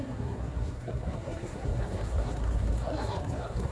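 Busy city street ambience: a steady low rumble of traffic, with the chatter of passers-by nearby.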